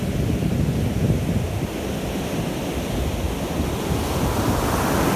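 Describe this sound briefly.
Ocean surf breaking and washing up the beach.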